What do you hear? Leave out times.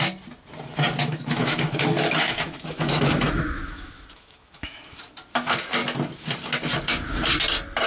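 Metal clinks, knocks and scrapes of a small steel tent wood stove being handled and put together by hand, its legs fitted into their sockets and fastened with small pins. The clicking goes on throughout.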